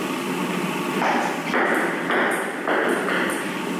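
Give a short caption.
Table tennis ball bouncing between points, against the background noise of the hall.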